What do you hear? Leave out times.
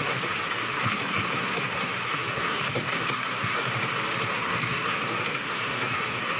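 Spin Master Sew Cool toy felting machine running steadily, its needles punching rapidly up and down through the felt as the fabric is guided under them. It makes an even, rapid mechanical buzz.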